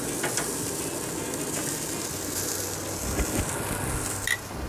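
Chicken sizzling on a pellet grill's grate with a steady hiss, as metal tongs lift a piece off. A few light clicks and one sharp click about four and a half seconds in.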